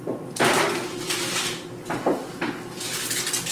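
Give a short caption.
Metal baking sheets lined with parchment paper being lifted off a stone countertop and handed over.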